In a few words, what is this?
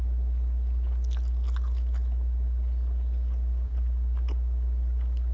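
eating noodles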